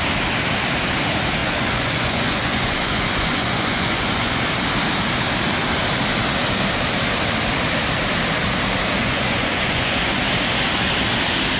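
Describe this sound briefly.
Waterfall, two strands of water pouring over rock into a plunge pool: a steady, even rush of falling water.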